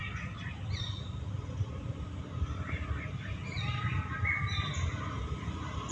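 Birds calling: scattered short, high chirps and whistles, several falling in pitch, over a steady low outdoor rumble.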